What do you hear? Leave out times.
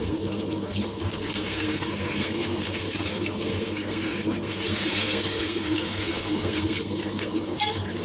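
Paniyaram batter balls sizzling in oil in a paniyaram pan, while a metal knife scrapes around the cups and flips them one by one. The sizzle swells louder in a few stretches, and a steady low hum runs underneath.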